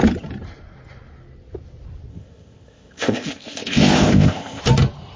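Water splashing and sloshing for about two seconds, starting around two and a half seconds in and ending with a sharp knock. There is one knock just after the start.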